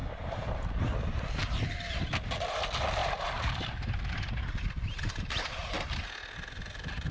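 Arrma Talion and Traxxas Slash 4x4 RC cars driving on asphalt: their brushless electric motors and tyres make a loud, steady noise with a heavy low rumble.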